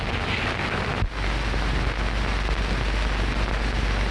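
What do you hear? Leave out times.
Surface noise of a worn 1929 film soundtrack: a steady hiss with scattered crackles and a low hum.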